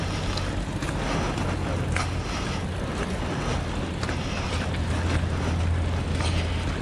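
Ducati motorcycle engine running as the bike rolls slowly at low revs, a steady low hum that grows a little louder about four and a half seconds in.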